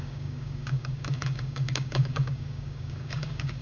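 Typing on a computer keyboard: a quick run of faint key clicks that starts about a second in and stops shortly before the end, over a steady low hum.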